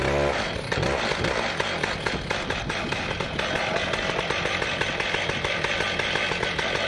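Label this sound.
chainsaw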